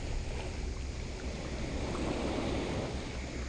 In the small fishing port, Sound of the waves
Shoufeng Township, 花東海岸公路54號, 28 August 2014, 17:49